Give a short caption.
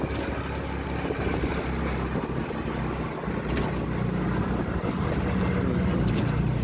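Tuk tuk under way, its motor running with a steady low note and road and wind noise.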